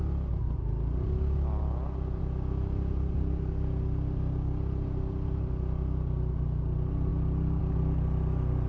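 Motorcycle engine running at a steady cruising speed while riding, with a heavy low rumble underneath.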